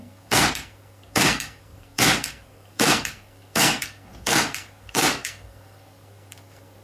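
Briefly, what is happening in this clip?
WE Glock 26C Gen 3 green-gas blowback airsoft pistol firing, its slide cycling with each shot.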